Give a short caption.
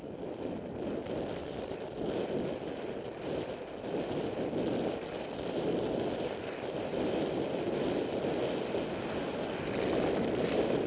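Wind buffeting the microphone of a helmet-mounted camera on a fast downhill mountain bike descent, mixed with the rumble of the tyres rolling over a dirt fire road. The noise rises and falls unevenly with a few faint clicks.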